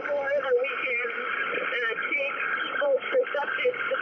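A woman speaking through a full-face diving mask, her voice thin and radio-like with the highs and lows cut off.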